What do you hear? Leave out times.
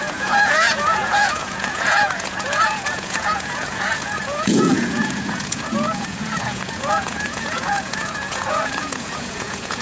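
A flock of geese honking continuously overhead.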